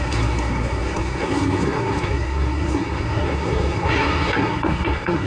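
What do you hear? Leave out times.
Tomato sauce poured into a saucepan of olive-oil-fried cherry tomatoes, frying with a steady sizzle.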